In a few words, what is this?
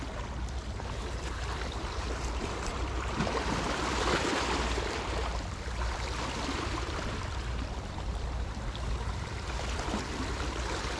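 waves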